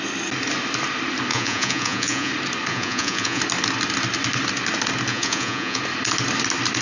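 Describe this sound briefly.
Typing on a laptop keyboard: quick, irregular key clicks over a steady low hum.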